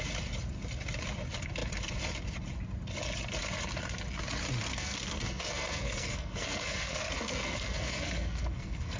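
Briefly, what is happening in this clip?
Steady low rumble of a car's engine heard from inside the cabin, with irregular crinkling and scraping of fast-food packaging over it.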